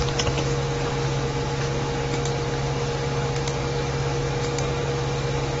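A few faint computer mouse clicks and key presses, spaced irregularly, over a steady low hum.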